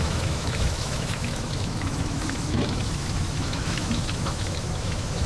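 Hot oil in a deep fryer sizzling steadily with a fine crackle, with light clicks of metal tongs picking up fried tempura and one sharper click about halfway through.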